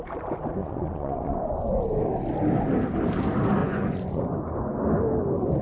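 A fighter jet flying over the valley: a loud, rumbling jet roar whose pitch falls as it passes. Water splashes close by from swimming.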